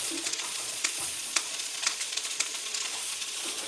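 Soya chunks and sliced onion sizzling faintly in a frying pan on a gas burner: a steady hiss with scattered sharp crackles.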